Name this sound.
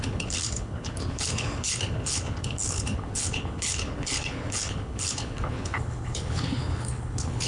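ratchet wrench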